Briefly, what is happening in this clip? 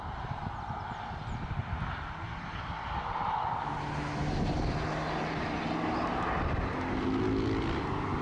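Prototype performance cars passing one after another through a fast track corner, their engines pulling hard and stepping up in pitch through gear changes over steady tyre roar.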